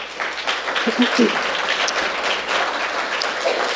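Audience applauding, with a voice or two heard over the clapping about a second in.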